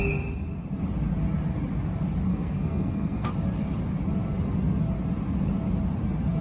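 Electric commuter train's rumble fades out over the first second, with a brief high squeal. Then a steady low hum from a Shin-Keisei 8800 series electric train standing at the platform, with a single sharp click about three and a half seconds in.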